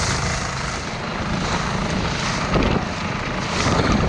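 Dense, low rumbling noise with no clear tone, swelling louder about three seconds in and again near the end.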